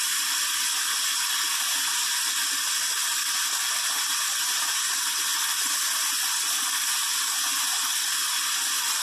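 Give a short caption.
Beef burger patties sizzling steadily on a stovetop griddle over thin-sliced onions, just after being flipped.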